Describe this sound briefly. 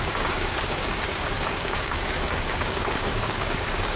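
Water falling in a steady patter.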